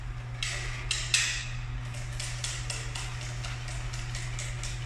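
Wire balloon whisk beating cream and sugar by hand in a metal saucepan: repeated scraping clicks of the wires against the pot, about three strokes a second. A steady low hum runs beneath.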